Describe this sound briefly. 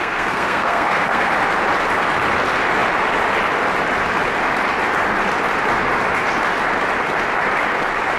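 Audience applause that breaks out all at once after silence and holds steady as a dense clapping.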